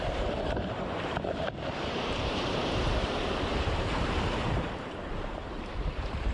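Sea surf washing over a rocky shore shelf, with wind rumbling on the microphone. The sound cuts in abruptly at the start and stays steady, with a few faint clicks in the first two seconds.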